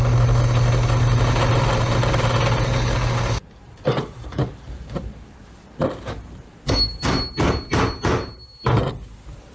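Benchtop drill press motor running with a steady hum, which cuts off suddenly a little under three and a half seconds in. After that come scattered sharp wooden knocks and clicks from handling a block of wood on a workbench, ending in a quick run of about six knocks.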